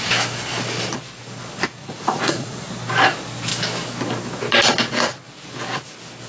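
Steel tool holder being slid off and back onto the dovetail of a quick change tool post: light metal scrapes and clicks, then a few sharp metal clacks about four and a half seconds in as the holder is seated again.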